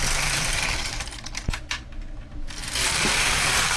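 LK 150 knitting machine carriage pushed across the needle bed twice to knit two rows, a clattering rattle as it works the needles, with a sharp click between the passes as it stops at the end of the bed.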